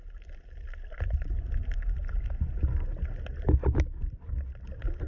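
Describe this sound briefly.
Muffled water noise picked up by a camera held underwater: sloshing and bubbling with an uneven low rumble and scattered sharp knocks.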